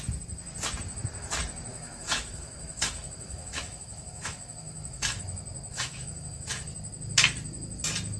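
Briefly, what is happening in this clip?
Hoe working garden soil.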